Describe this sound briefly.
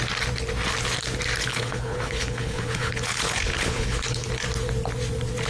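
Bible pages being leafed through, a run of irregular soft crinkles and rustles, over a faint steady hum.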